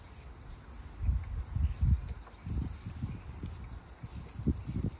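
Water sprinkling faintly from a watering can's rose onto grass, under irregular low thuds and rumbles that come loudest about a second in and again near the end.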